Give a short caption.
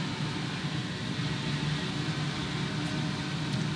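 Steady mechanical hum with a low drone and a few faint ticks.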